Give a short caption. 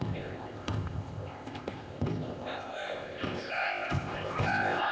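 A basketball being dribbled on a gym's hardwood floor, a string of sharp bounces, with voices calling out on the court.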